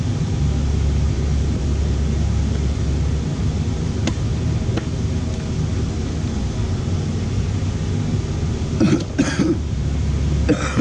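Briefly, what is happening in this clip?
A steady low hum.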